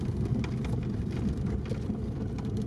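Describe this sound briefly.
Cabin noise of an off-road vehicle driving slowly along a snowy forest track: a steady low rumble of engine and tyres, with scattered clicks and knocks as it goes over bumps.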